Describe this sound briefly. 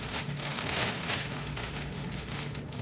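Clear plastic wrapping on a toy kitchen trolley crinkling in short, irregular rustles as a child's hands pull and handle it.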